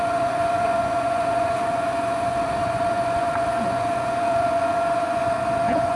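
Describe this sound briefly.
A machine running steadily.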